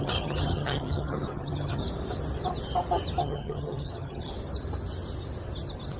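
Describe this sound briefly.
Chickens clucking faintly over steady outdoor background noise.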